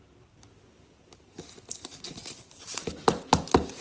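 A trading card being slipped into a clear plastic sleeve and holder by hand. Soft plastic rustling and light clicks, then a few sharp plastic taps a little after three seconds in.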